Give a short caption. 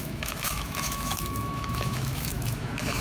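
A hand squeezing and kneading soaked, drained bread into a fine mash in a plastic bowl: irregular wet crackling and squishing clicks as the fingers press through the crumbs.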